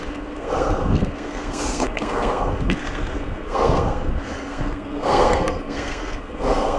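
Mountain bike riding over a rough trail: steady tyre hum with frequent rattling knocks and clicks from the bike over bumps. The rider's heavy breathing comes as a rhythmic puff about every second and a half.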